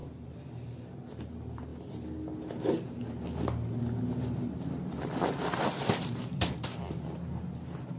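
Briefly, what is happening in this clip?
Rustling of tissue wrapping paper and handling of a mesh sports shoe in its cardboard box, in short bursts with a few light taps.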